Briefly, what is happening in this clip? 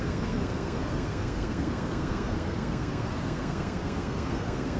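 Big waterfall: a steady, unbroken rush of falling water, deep and full, with no change throughout.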